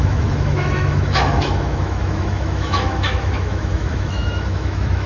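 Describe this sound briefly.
2003 Ford F-250's 5.4-litre gas V8 idling steadily, with a few sharp clicks here and there.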